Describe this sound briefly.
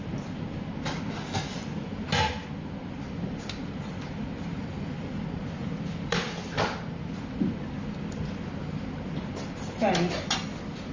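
A serving spoon clinking against a pan and a ceramic plate as curry is dished out.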